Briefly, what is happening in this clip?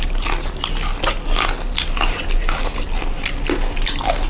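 Close-up eating sounds of two people chewing and biting rice and chicken eaten by hand, with many small sharp mouth clicks and smacks and some crunching.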